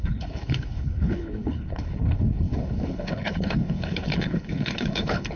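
Metal jigs clicking and clacking against each other and the plastic of a lure box as a hand rummages through it, the clatter thickest in the second half. Underneath runs a steady low rumble from the boat.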